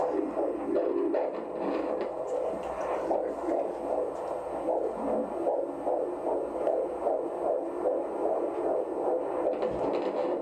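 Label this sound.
fetal Doppler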